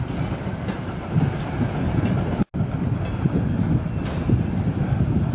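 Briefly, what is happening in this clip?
TEM18DM diesel shunting locomotive and freight wagons rolling past, a steady low rumble with wheel and coupling clatter.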